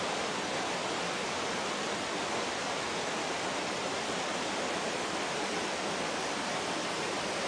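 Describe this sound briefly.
A mountain stream cascading over boulders: a steady, loud rush of water that does not change.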